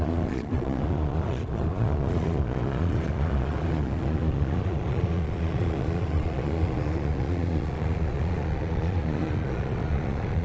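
Motocross dirt bikes racing around the track, their engines running hard, with the pitch rising and falling a few times as riders rev through the course.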